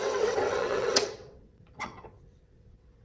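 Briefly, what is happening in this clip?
KitchenAid 6-quart bowl-lift stand mixer running with its dough hook kneading brioche dough, with a few light clicks along the way.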